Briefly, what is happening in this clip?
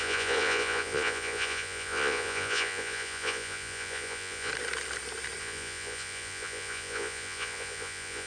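Hurricane wind and driving rain.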